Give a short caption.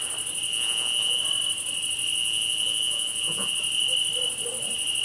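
Crickets chirping in a summer night chorus: a steady high trill that swells and fades in regular pulses, over a continuous higher-pitched hiss of insects.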